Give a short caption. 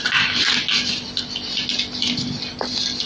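Origami paper rustling and crackling as it is folded and creased by hand.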